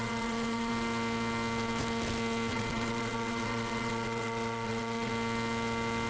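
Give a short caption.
A steady buzz carried on the FPV model plane's onboard audio: one unchanging pitch with many evenly spaced overtones and a hiss above them.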